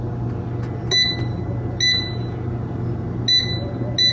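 Kion air fryer's touch-panel controls beeping four times, one short high beep per press, as the temperature setting is stepped down.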